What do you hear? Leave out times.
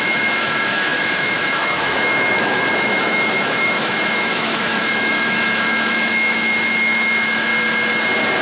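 Steady hum and hiss of steel-pipe mill machinery at an ultrasonic testing station.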